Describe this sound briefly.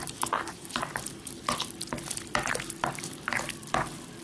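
A plastic spoon stirs grainy psyllium husk into wet red jelly liquid in a glass bowl.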